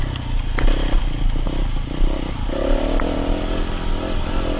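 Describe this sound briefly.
Dirt bike engine running as it climbs a rocky trail, rising and falling with the throttle.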